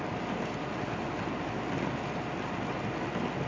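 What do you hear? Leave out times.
Steady drone of a big-rig truck's engine and tyres hissing on rain-wet pavement, heard inside the cab.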